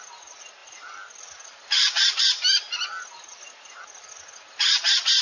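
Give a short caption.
Red-necked falcon calling.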